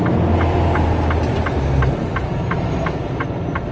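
Turn-signal indicator ticking steadily, about three ticks a second, inside a truck cab over the low, steady drone of the truck's engine.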